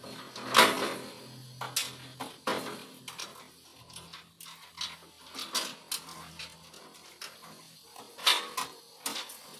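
Irregular clicks, knocks and rattles of heavy cables and metal parts being handled inside a steel electrical panel while crimp-lugged cables are fitted to the line side of a breaker, with the loudest knock about half a second in and another cluster near the end.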